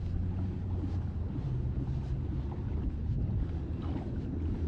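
Wind buffeting the microphone as a steady low rumble, with faint water sounds around the kayak.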